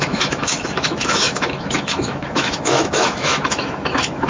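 Close-miked eating sounds: quiet chewing with wet mouth clicks and smacks as noodles and banana are eaten, with a short louder burst, like a slurp, about two and a half seconds in.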